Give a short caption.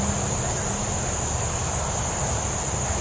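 Steady high-pitched insect chorus over a low rumble of wind on the microphone.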